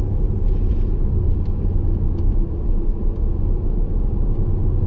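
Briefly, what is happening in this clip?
The 5.3 L V8 exhaust of a 2015 Chevy Silverado fitted with Kooks long-tube headers and a Carven RPT muffler, heard from inside the cab while driving: a steady low drone over tyre and road noise.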